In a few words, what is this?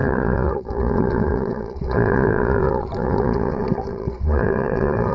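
underwater noise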